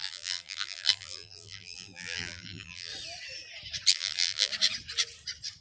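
A flock of sea birds calling, many short overlapping calls at once, thickest about two-thirds of the way through, over a low rumble.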